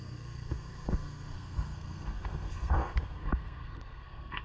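Low, steady rumble of a motor vehicle engine running close by, with a few short knocks and taps over it.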